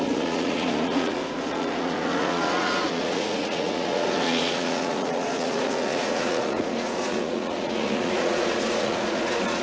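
A pack of NASCAR Winston Cup stock cars' V8 engines running loud together on track, with engine pitch rising about two and a half seconds in.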